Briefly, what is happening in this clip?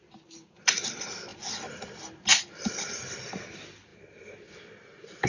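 Fabric scraps being handled, laid on a glued base and pressed flat by hand: soft rustling with a few sharp taps and clicks.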